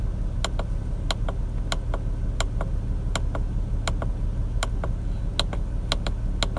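Audi TT Mk2 wiper-stalk buttons clicking, a dozen or so presses at roughly one every half second to second, scrolling through the instrument cluster's display pages. A low steady hum runs underneath.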